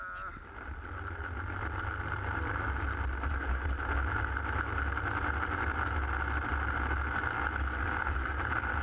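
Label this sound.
ATV engine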